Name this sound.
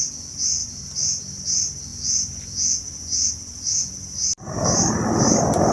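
insect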